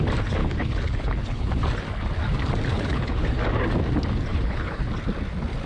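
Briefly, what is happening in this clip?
Wind buffeting the action-camera microphone over the rumble of mountain bike tyres on a rocky dirt trail, with frequent knocks and rattles as the bike rolls over stones.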